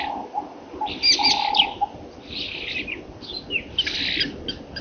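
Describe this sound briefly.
A flock of Burchell's starlings calling, a steady run of short chattering calls and quick rising and falling whistled notes.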